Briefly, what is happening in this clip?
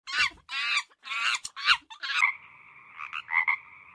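Water frog croaking with its paired vocal sacs puffed out: loud rasping pulsed calls.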